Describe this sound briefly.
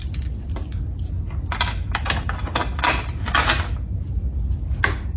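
Scattered light clicks and small metallic clinks of gold cadmium bolts being fitted through an aluminum engine plate and run in with a hand tool.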